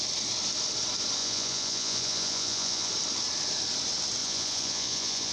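A John Deere 2056 combine's diesel engine and unloading auger running steadily while a stream of shelled maize pours into a trailer, heard as an even drone under a loud, steady hiss.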